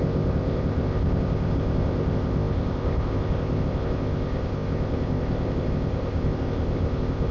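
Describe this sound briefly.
Yamaha R15 V3's 155 cc single-cylinder engine running at high revs in sixth gear near its top speed, a steady drone, under heavy wind rush on the onboard microphone.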